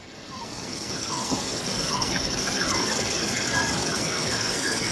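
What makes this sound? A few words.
ambience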